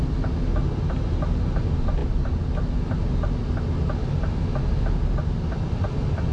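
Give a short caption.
Inside the cab of a Scania prime mover driving at highway speed: a steady engine drone and road noise, with a fast, even ticking running through it.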